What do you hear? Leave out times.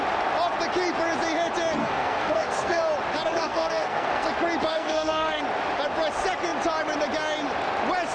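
Football stadium crowd cheering loudly and steadily: the home supporters celebrating a goal, many voices together.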